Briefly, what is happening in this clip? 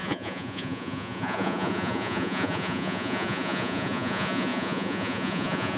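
DAF combination jetting and vacuum tanker sucking out a road gully through its suction pipe: a steady machine drone with a constant low tone.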